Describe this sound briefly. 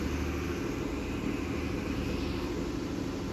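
Fishing boat's engine running steadily while under way, over the rush of the wake.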